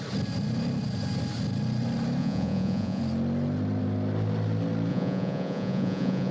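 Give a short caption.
Ford Cosworth 1.5-litre twin-turbo V6 in a Formula One car running just after starting, first rough and uneven.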